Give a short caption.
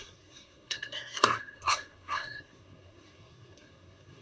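A utensil knocking and scraping irregularly against a stainless steel pot while mole paste is stirred and broken up in hot chicken broth.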